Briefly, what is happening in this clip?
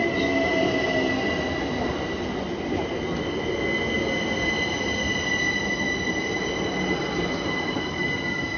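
London Overground Class 378 electric train slowing into the platform: its motor whine glides down in pitch as it brakes, with a steady high squeal over the rumble of the wheels. The sound gradually fades as the train comes to a stop.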